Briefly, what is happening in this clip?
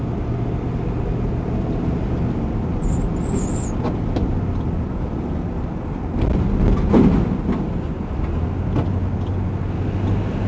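Car driving, heard from inside the cabin: a steady low engine and road hum.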